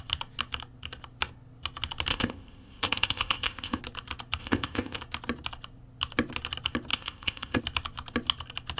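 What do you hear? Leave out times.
Fast touch-typing on a Varmilo Summit mechanical keyboard: a dense run of key clacks with a few short pauses.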